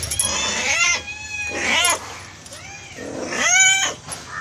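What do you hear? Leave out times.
Young orange cat meowing loudly and repeatedly, about six drawn-out meows, begging for food.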